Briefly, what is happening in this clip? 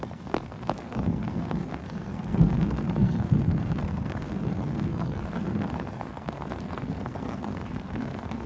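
Light rain falling on an umbrella, with many scattered sharp drop ticks over a steady hiss.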